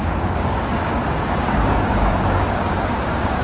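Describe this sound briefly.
Steady rush of flowing creek water, an even noise with no distinct events.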